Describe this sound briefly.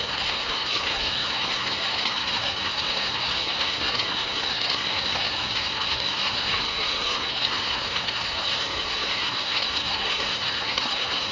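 Steady, even outdoor ambient hiss, strongest in the high range, with faint steady high tones running through it.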